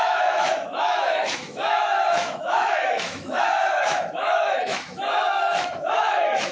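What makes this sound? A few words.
chest-beating crowd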